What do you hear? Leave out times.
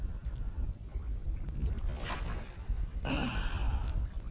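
Steady low wind rumble on the camera microphone over a kayak on choppy shallow water.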